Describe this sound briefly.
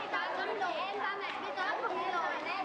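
Several people talking at once: steady, overlapping conversational chatter of a group, with no single voice standing out.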